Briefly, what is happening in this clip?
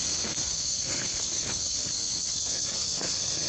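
Steady high-pitched chorus of crickets or similar insects, with faint scattered clicks and knocks underneath.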